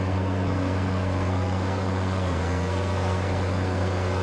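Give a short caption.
Case IH Puma 155 tractor's diesel engine running steadily under heavy load as it pulls Cambridge rolls across ploughed ground.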